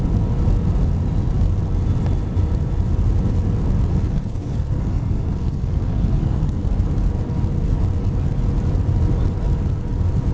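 Steady low rumble of engine and airflow noise heard inside an Airbus A320's cabin on final approach, with a faint steady hum tone riding on it.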